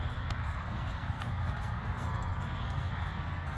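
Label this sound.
wind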